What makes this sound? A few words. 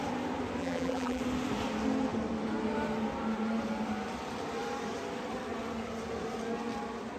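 race car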